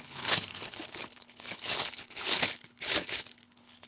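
Plastic packaging crinkling in irregular bursts as it is handled and pulled open.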